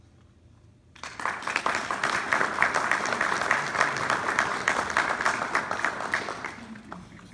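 Audience applauding. It breaks out suddenly about a second in, after a moment of quiet, holds steady, then thins out and dies away near the end.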